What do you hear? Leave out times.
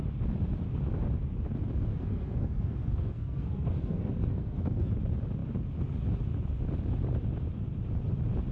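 Steady low wind buffeting on the microphone over the road noise of a moving car.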